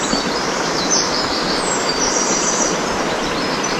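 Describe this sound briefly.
Steady rush of a small river running high after rain, with birds chirping over it.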